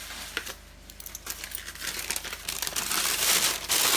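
Paper crinkling and rustling, getting louder and denser in the last second or so.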